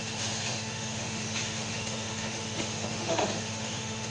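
Fishing boat's engine running with a steady drone, over scattered knocks and clatter of plastic fish crates and mackerel being handled on deck. A louder thump comes about three and a half seconds in.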